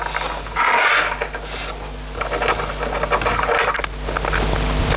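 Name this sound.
metal parts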